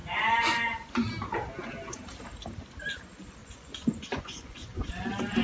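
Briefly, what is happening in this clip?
Goat kids bleating.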